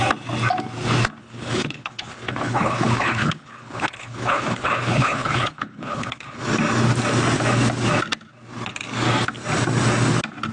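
Rough scraping and rubbing in uneven stretches of a second or two with short pauses: close handling noise as a hand works over the solder side of a TV power supply circuit board.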